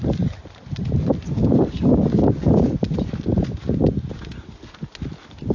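Footsteps of a person walking on a packed-snow road, in a steady walking rhythm.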